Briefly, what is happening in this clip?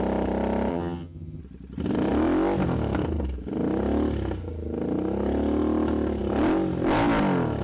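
Royal Enfield Continental GT 650's parallel-twin engine, fitted with aftermarket headers and near-straight-through slip-on mufflers, running loud at high revs.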